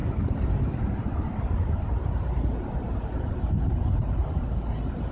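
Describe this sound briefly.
Outdoor wind buffeting the microphone: a steady, unsteady-edged low rumble.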